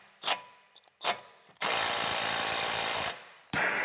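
Handheld power tool backing out the brake caliper bolts on a Mustang Cobra's front brake: two short blips, then a run of about a second and a half, a brief pause, and another run starting near the end.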